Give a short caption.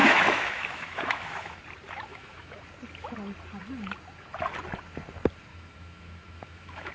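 Shallow muddy water splashing and sloshing around a person wading and fishing by hand with a bamboo plunge-basket trap, in short scattered splashes.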